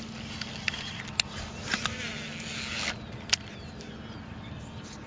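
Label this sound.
fish splash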